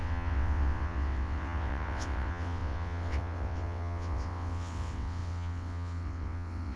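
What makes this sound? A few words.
background rumble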